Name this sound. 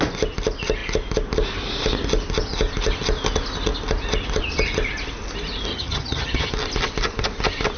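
scalpel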